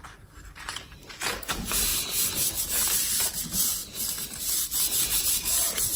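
Hands rubbing over the back of a sheet of paper laid on a gel printing plate, a steady papery swishing in repeated strokes that starts about one and a half seconds in. The rubbing presses the paper onto the painted plate to pull a monoprint.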